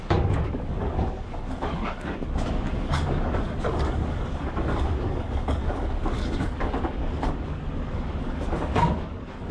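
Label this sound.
garbage truck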